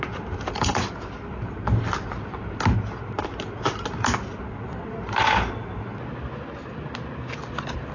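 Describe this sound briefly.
AA batteries clicking and clattering as they are handled and pressed against the spring contacts of a plastic toy car's battery compartment. There are a dozen or so short irregular clicks and rattles.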